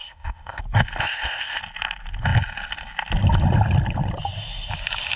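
Underwater sound of a scuba diver working a gravel riverbed: gurgling bubbles, a stronger low rush a little past the middle, and many small clicks and knocks of stones being moved.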